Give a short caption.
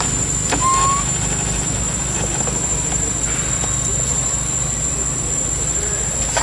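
Outdoor ambience dominated by a steady, high-pitched insect drone over a low hum.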